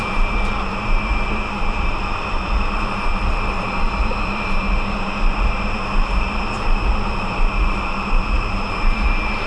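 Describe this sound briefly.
Loud, continuous droning sound-art texture: a dense wash of noise over a throbbing low rumble, with a few steady high tones held throughout, like an engine or aircraft drone.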